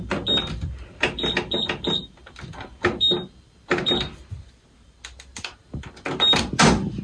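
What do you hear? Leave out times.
A washing machine's control panel giving about eight short, high beeps as its buttons are pressed, among soft clicks and knocks of handling.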